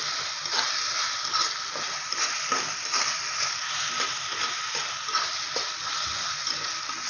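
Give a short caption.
Chopped onions, tomatoes and cashews frying in oil in a metal pan, a steady sizzle, while a wooden spatula stirs and scrapes against the pan in quick, irregular strokes.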